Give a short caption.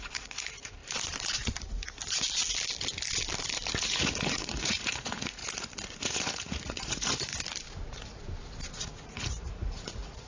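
Foil Magic.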